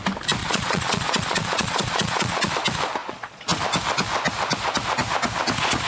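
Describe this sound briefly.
Rapid automatic gunfire, shot after shot in a nearly unbroken run.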